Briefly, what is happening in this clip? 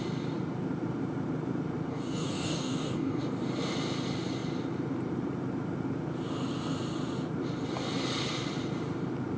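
A person breathing close to the microphone.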